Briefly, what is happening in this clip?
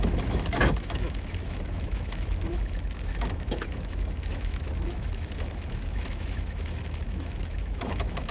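A vehicle driving over a wet, rutted dirt road, heard from inside the cab: a steady low rumble under a noisy wash of water and grit, with scattered clicks and knocks over the bumps.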